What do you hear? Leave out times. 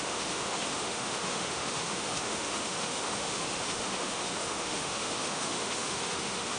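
Heavy rain falling steadily: an even hiss of many drops, unchanging throughout.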